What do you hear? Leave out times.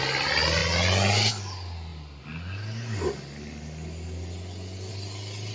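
Engine of a built-up 1980 Toyota RN30 Hilux off-road truck revving hard as the truck accelerates away, its pitch climbing.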